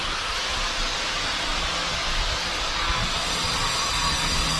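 A steady, loud hiss, with a faint low hum joining about three seconds in.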